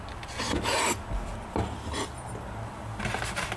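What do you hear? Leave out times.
Chef's knife cutting bell pepper and cherry tomatoes on a wooden cutting board: irregular sharp knocks of the blade on the board and short slicing and scraping sounds, with pauses between.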